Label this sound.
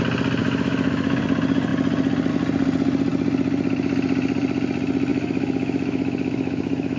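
engine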